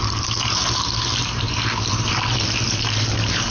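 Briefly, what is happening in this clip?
Pieces of catfish frying in hot oil in a small aluminium wok over a wood fire, a steady sizzle and crackle.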